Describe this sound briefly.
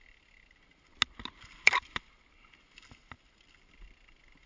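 Downhill mountain bike running fast down a leaf-strewn dirt trail: steady tyre and trail noise with the bike rattling over bumps.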